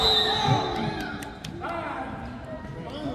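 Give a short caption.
Youth basketball game in a gym: a basketball being dribbled and bounced on the hardwood floor, with players and coaches shouting, all echoing in the hall.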